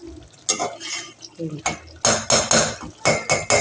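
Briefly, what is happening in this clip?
Metal spatula stirring and scraping a thick frying masala in an aluminium pot.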